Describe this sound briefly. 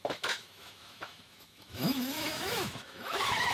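A tent's door zip being pulled shut in two long rasping strokes, the pitch sliding as it runs along the track.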